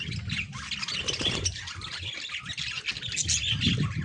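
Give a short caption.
A flock of budgerigars chattering: steady, overlapping warbles, chirps and squawks.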